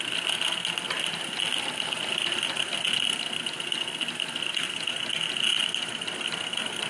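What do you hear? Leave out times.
Small model train locomotive running along its track: a steady high motor-and-gear whine with irregular clicking and rattling of wheels over the rails.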